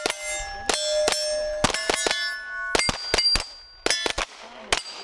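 Compact semi-automatic pistol fired in several quick strings of shots at steel targets, each hit answered by the steel plate ringing with a sustained metallic tone.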